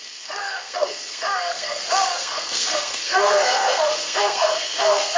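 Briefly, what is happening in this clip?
Coonhounds barking treed.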